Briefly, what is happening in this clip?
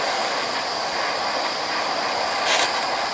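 Handheld gas torch flame hissing steadily as it heats a fluxed copper cable lug so the tin-lead solder melts and flows in, with a few short crackles.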